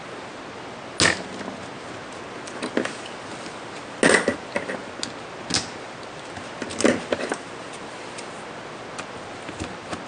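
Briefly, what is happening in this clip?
Hands working on an opened laptop with a small screwdriver. Scattered clicks, taps and brief scrapes come from the tool and small plastic and metal parts being handled on the bench.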